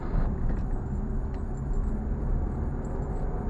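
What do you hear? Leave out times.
A car's engine and tyre rumble heard from inside its cabin while driving.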